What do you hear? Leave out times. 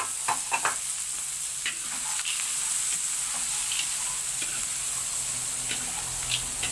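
Chillies, tomato and salted anchovies sizzling in oil in an aluminium wok, with a metal spatula scraping and clinking against the pan as the stir-fry is tossed.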